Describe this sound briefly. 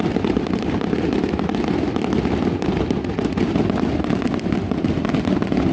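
Fireworks bursting in a dense, unbroken barrage: many bursts and crackles run together at an even, loud level with no pauses.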